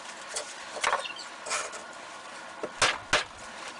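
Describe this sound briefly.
A few separate sharp knocks.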